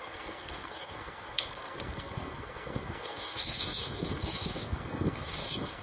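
Plastic parts of a snap-together model kit being handled and turned in the hands: bursts of rustling hiss with a light click.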